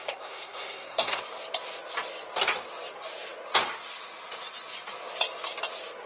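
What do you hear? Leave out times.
A steel ladle clanks and scrapes against a wok in quick, irregular strikes as fried rice is stir-fried and tossed over a high gas flame, under a steady sizzling hiss.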